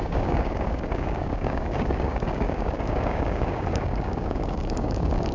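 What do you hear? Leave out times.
Steady wind rush buffeting the microphone of a camera on a motorcycle at highway speed, with the motorcycle's running mixed in underneath.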